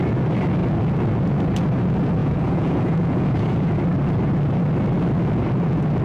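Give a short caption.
Steady cabin noise of an Airbus A340-300 airliner in flight: a loud, even rush of engines and airflow with a low hum underneath.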